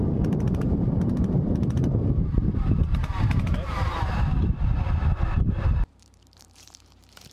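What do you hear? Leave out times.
Golf cart rattling on a rough dirt track.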